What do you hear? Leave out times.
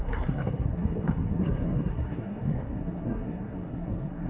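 Wind buffeting the microphone on a small kayak at sea, a steady low rumble with water moving around the hull.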